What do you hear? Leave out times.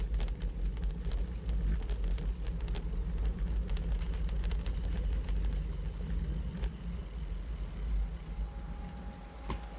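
Wind rumble on the microphone and a steady stream of small rattles and knocks from a bicycle-mounted camera rolling over stone paving.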